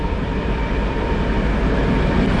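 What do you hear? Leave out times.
A freight train passing at speed.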